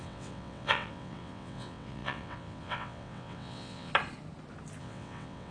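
A few short, soft clicks, the clearest about a second in and just after four seconds, over a faint low steady hum.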